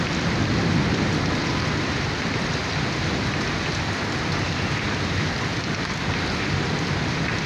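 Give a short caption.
Monsoon rain falling steadily on a concrete rooftop, an even hiss that does not let up.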